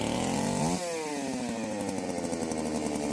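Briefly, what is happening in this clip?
A new 381 (038-type) chainsaw's two-stroke engine, a bare powerhead with no bar or chain, pull-started on half choke.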